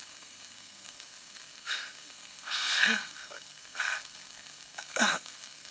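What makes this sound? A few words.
human voice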